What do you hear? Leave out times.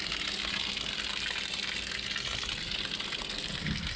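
Boat bilge pump, switched on by its automatic float, discharging a steady stream of water out of the hull outlet that splashes onto plastic sheeting below, with a faint steady hum under the splashing.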